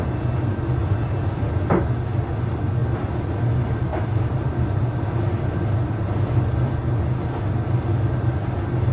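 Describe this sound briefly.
Arçelik 3886KT heat-pump tumble dryer running on a cottons eco cycle: a steady low hum from its inverter drum motor and heat-pump unit as the drum tumbles the load, with a few faint knocks.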